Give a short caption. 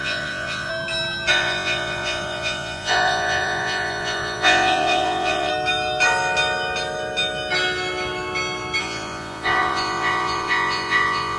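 Carillon bells ringing out a tune from a bell tower: a steady run of struck notes, often several bells sounding together as chords, each ringing on and overlapping the next.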